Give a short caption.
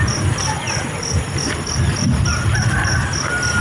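Crickets chirping steadily in a rapid, even pulse, with a rooster crowing several times and leaves rustling as greens are picked by hand.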